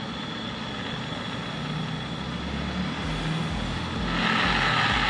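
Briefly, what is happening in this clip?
Brazing torch flame hissing steadily on the joint between a refrigerator's capillary tube and filter drier.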